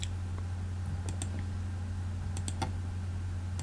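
Computer mouse clicking in about four short clusters of sharp clicks, roughly one cluster a second, over a steady low hum.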